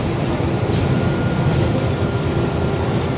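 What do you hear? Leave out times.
Inside a VMZ-5298.01 trolleybus under way: the electric traction drive whines over a steady rumble of tyres and road.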